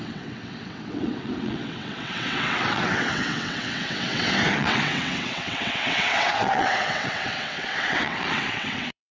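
Cars passing one after another on a wet road, tyres hissing on the wet pavement. The sound builds from about two seconds in, swells twice as cars go by, and cuts off suddenly near the end.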